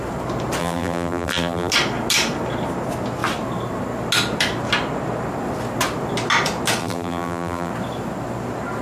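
Scattered sharp metal clicks from a socket ratchet and hand tools while oil pan bolts are being tightened, about ten in all, irregularly spaced, over a steady low background hum.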